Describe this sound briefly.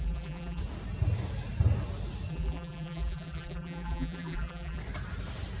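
Outdoor forest ambience: a steady high-pitched insect drone over a constant low rumble.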